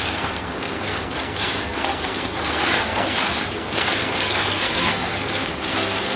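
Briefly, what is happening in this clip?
Plastic wrapping being pulled off a resin statue, rustling and crinkling irregularly.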